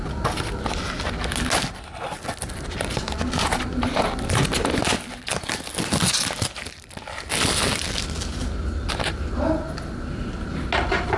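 Plastic packaging of an Omachi instant noodle cup crinkling and tearing as it is unwrapped and its lid peeled back: irregular crackles, busiest and loudest in a stretch of rustling in the middle.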